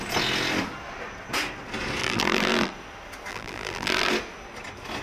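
Handheld power tool on an assembly line running in short bursts: about six irregular bursts, the longest near the middle lasting under a second.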